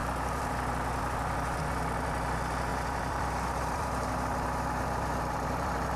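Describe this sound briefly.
Small farm tractor's engine running steadily.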